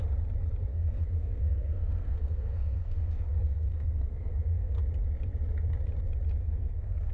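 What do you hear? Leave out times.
Steady low rumble of a bicycle ride: wind and road noise on the microphone.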